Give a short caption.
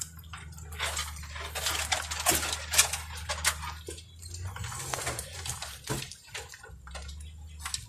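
Ford F-250 pickup's engine running low and steady, heard from inside the cab, while tall grass and brush swish, crackle and snap against the truck as it pushes through the vegetation.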